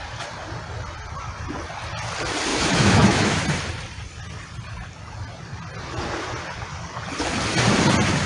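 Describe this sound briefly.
Small waves washing in over a rocky, cobbled shore and rock pool.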